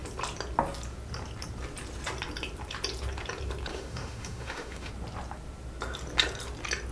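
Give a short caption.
A metal spoon clinking and scraping against a glass bowl as spicy-sauced noodles are stirred and scooped, with wet chewing between the strokes. A few sharper knocks stand out among the clinks.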